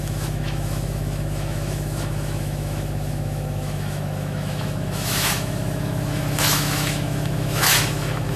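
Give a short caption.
Steady low drone of the concrete-pumping machinery running, carrying on evenly throughout.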